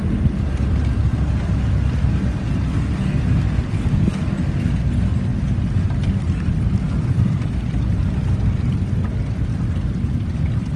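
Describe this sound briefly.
Double-stack intermodal freight cars rolling past: a steady low rumble of steel wheels on rail, with a few faint clicks.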